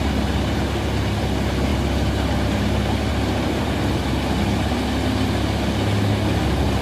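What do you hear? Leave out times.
A wood chipper's engine running steadily at a constant pitch.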